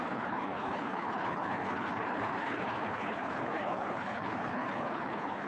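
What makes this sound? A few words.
traffic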